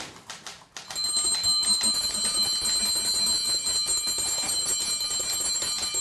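Many small bells ringing together in a dense, high, jangling wash, starting about half a second in after a brief lull and holding steady.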